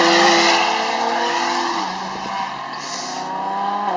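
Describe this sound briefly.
Supercar engines accelerating hard on a race circuit: the pitch climbs through each gear and drops back at every upshift, again and again, the sound swelling and fading as cars pass.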